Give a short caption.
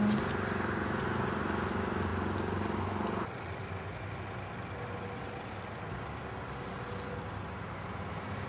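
Steady outdoor background noise.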